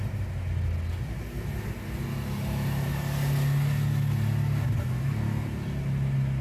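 Low rumble of a motor vehicle that swells to its loudest about halfway through and then eases off.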